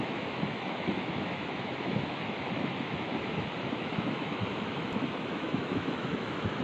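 Ourika river in flash flood after heavy thunderstorm rain: muddy floodwater rushing past in a loud, steady, churning torrent.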